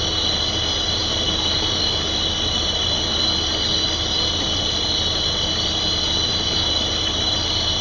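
Steady, shrill chorus of night insects over a low, steady rumble.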